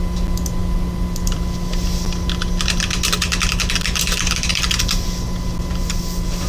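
Typing on a computer keyboard: a quick run of keystrokes lasting about two and a half seconds, starting about two and a half seconds in, with a few single clicks before and after.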